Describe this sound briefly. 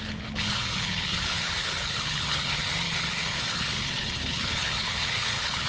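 Mailtank SH29 550-watt jigsaw running free in the air with no workpiece, its motor and blade drive going steadily. It vibrates heavily, which the reviewer puts down to a poorly balanced counterweight.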